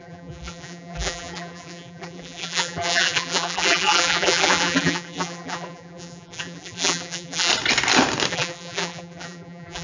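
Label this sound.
card pack wrapper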